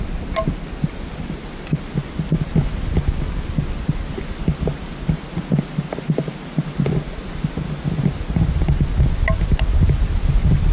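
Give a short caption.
Uneven low rumble and irregular knocks from a small boat moving on a lake, with a few sharp clicks.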